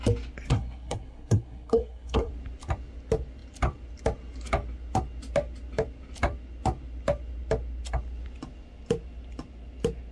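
Selmer Reference 54 alto saxophone keys pressed and released in a steady rhythm, the pads closing on the tone holes with a hollow 'tong' pop about twice a second. The crisp pops show the freshly set pads seal tightly on every tone hole.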